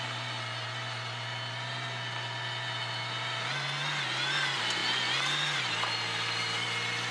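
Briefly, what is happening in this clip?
Aston Martin Valkyrie's naturally aspirated Cosworth V12 idling steadily.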